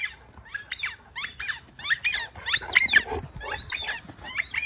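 Dog giving a rapid series of short, high-pitched yips, about two a second, each rising and falling in pitch.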